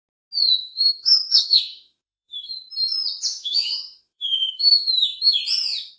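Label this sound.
bird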